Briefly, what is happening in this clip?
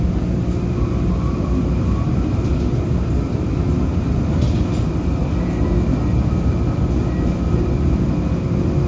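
CTA Brown Line rapid-transit train running, heard from inside the car: a steady rumble of wheels on rail.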